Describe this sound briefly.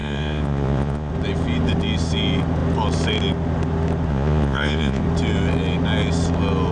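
A 1998 Jeep Cherokee's engine and road noise heard inside the cabin while driving.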